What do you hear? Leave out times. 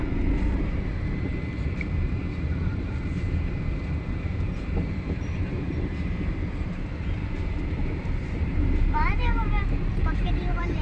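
Car cabin noise while driving: a steady low rumble of engine and road.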